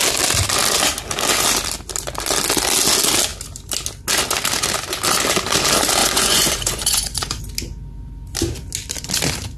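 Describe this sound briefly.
Clear plastic polybag crinkling and tearing as it is handled and opened, in dense rustling bursts.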